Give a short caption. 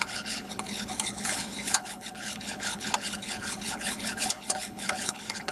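A whisk beating hot cream and milk in a stainless steel saucepan: quick, uneven clicks of the whisk against the pan over the swish and slosh of the frothing liquid.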